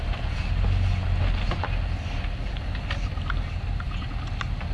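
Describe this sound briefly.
4x4 SUV engines, a Jeep Cherokee and a Land Rover Discovery, running at low speed as they crawl over a rocky trail, under heavy wind buffeting the microphone.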